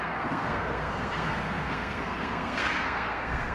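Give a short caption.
Ice hockey game play.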